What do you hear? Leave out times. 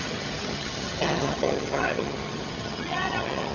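Demolition work with heavy machinery: metal squealing and scraping over the running of the machines, louder for the first two-thirds.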